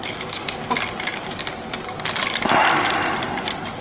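Small clicks and rubbing of plastic parts being handled as a tiny quadcopter motor and its thin wire are worked out of the clear plastic duct of the frame, with a louder scraping rustle about two and a half seconds in.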